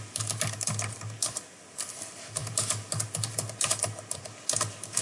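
Typing on a computer keyboard: quick, irregular runs of keystroke clicks, with a short pause about two seconds in.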